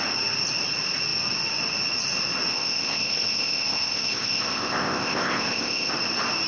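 Steady high-pitched chorus of insects, several shrill tones held without a break, with a few brief noisy scuffs about four and a half seconds in.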